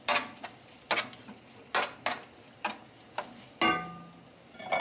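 Metal spatula scraping and stirring chicken pieces frying in olive oil in a metal frying pan, with strokes about once a second over a light sizzle. About four seconds in comes a louder, ringing metal clang on the pan.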